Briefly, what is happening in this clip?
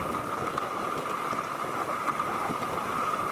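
Gauge 1 model goods train running on its track, heard from one of its wagons: a steady rolling noise of the wagon wheels on the rails, with a constant mid-pitched hum and faint clicks.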